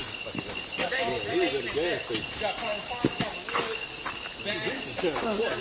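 Loud, steady, high-pitched drone of a forest insect chorus, with faint voices lower down.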